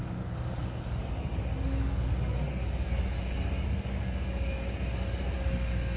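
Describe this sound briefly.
Diesel engine of heavy earthmoving machinery running steadily under load, swelling and easing in two long cycles. A few sharp knocks.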